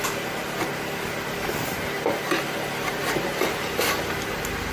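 Metal chassis of an old 8-track car player being fitted into its sheet-steel housing by hand: scattered light metallic clicks and taps, with two sharper knocks a little past a third of the way through and just past halfway, over a faint steady hum.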